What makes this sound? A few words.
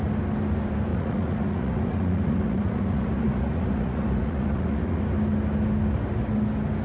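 elevator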